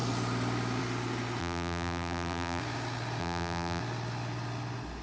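Diesel tractor engines running under load as a Mahindra 265 and the Farmtrac 60 T20 towing it haul a loaded sand trolley up out of a pit. The engines give a steady low hum. About four and a half seconds in, that note stops, a lower hum takes over and the sound gets quieter.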